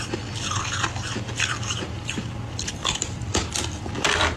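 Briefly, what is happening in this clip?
Close-up biting and chewing of white freezer frost: many sharp, irregular crunches as the packed frost is bitten off and crushed between the teeth.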